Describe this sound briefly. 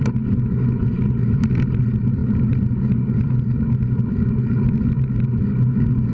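Steady low drone of riding along a bumpy sandy trail, holding an even pitch throughout, with scattered sharp knocks and rattles from the bumps.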